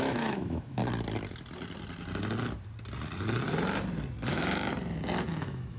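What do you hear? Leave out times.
Square-body Chevy pickup's engine running.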